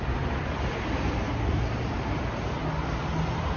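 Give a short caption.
Road traffic on a city street: a steady rumble of passing cars and a heavy truck.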